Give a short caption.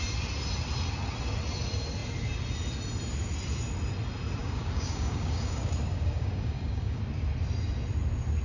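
Double-stack intermodal well cars rolling past with a steady low rumble.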